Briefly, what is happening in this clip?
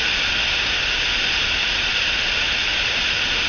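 Steady rush of a mountain stream, an even hiss of running water that does not change.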